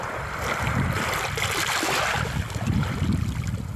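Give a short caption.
Small waves washing in over shallow water at the shore.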